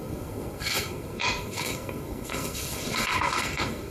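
Gloved hands handling a plastic paint cup over a plastic pouring container: a few short scrapes and clicks about a second in, then a run of crackly rustles in the second half.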